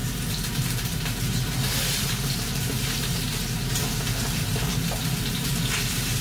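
Food sizzling steadily in a frying pan, with a few light clicks.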